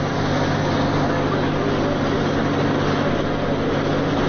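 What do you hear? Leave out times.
Steady engine hum and road noise heard inside the cabin of a moving bus.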